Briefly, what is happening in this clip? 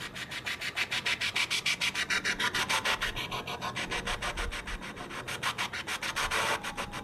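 Trumpet played with extended technique.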